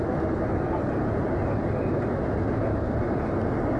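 Steady rumble and road noise of a moving vehicle, heard from inside the cabin.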